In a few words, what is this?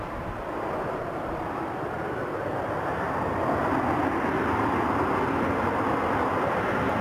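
jet engine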